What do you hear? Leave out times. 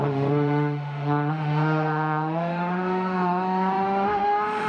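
Lada 2107 rally cars' engines revving hard, pitch climbing and dropping repeatedly through gear changes and braking into a chicane, with tyres squealing briefly several times.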